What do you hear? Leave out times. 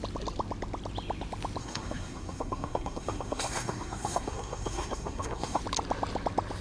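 Fishing reel clicking rapidly and evenly as it is worked.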